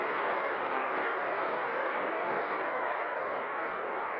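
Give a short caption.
O scale model train rolling along three-rail track, heard from a camera riding on the train.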